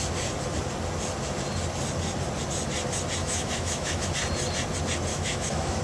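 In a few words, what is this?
cotton swab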